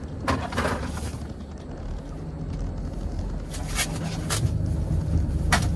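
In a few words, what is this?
truck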